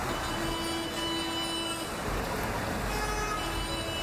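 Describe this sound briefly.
Steady road traffic noise from passing vehicles, with indistinct voices in the background.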